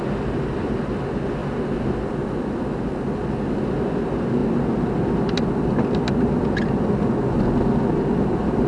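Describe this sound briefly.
Car driving at a steady pace: constant engine and road noise. A few faint, short clicks are scattered through it.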